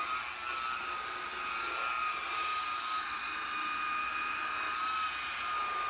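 DeWalt variable-speed polisher running steadily with a foam pad buffing black polish into a painted motorcycle tank: a high motor whine that wavers slightly in pitch as the pad is pressed and moved.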